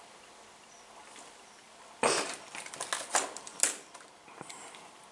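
Footsteps crunching and crackling through dry twigs and debris, a dense run of crackles starting about two seconds in and lasting nearly two seconds, then a few faint snaps.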